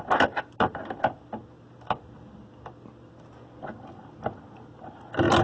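Metal clicks and clinks of a wrench working a brass isolation valve on a circulator pump: scattered taps, then a denser run of clicking near the end.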